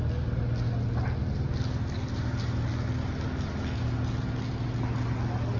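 Steady low motor hum, like an engine or machine running evenly, with a few faint ticks now and then.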